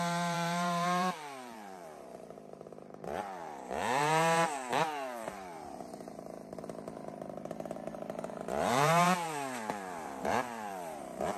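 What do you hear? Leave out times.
Ported Husqvarna 266XP two-stroke chainsaw.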